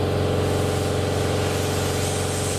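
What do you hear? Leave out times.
A steady motor hum with a faint hiss behind it.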